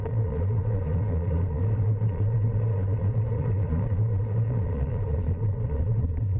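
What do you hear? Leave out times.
Steady, loud rumble of wind and road vibration picked up by a handlebar-mounted action camera on a moving bicycle, with passing car traffic mixed in.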